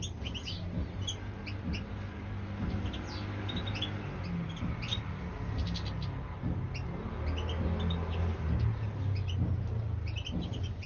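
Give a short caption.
European goldfinches chirping in an aviary.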